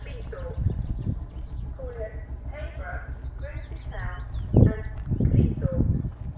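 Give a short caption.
A person's voice talking on and off.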